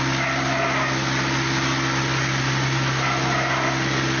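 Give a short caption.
Bowl cutter running as its bowl turns and its knives chop liver sausage mass: a steady machine hum.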